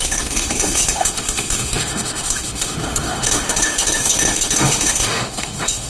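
Metal utensil stirring hot liquid in a small stainless steel saucepan, clinking and scraping against the pan in quick, irregular strokes as the gelatin dissolves.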